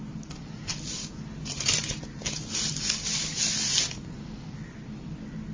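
Kitchen knife cutting through a soft slab of minced chicken cutlet mixture and scraping along a wooden chopping board, in a run of scraping strokes from about a half to three and a half seconds in.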